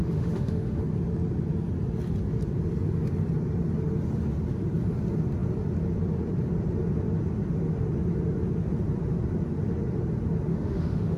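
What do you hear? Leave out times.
Steady low drone of a jet airliner in cruise, heard inside the cabin: engine and airflow noise at a window seat beside the engine.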